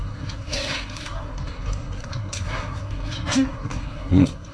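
Mukbang eating sounds: wet chewing and squishing of eel and vegetables in gravy, with scattered spoon clicks and scrapes against a bowl and foil tray, over a steady low hum. A brief vocal murmur comes near the end.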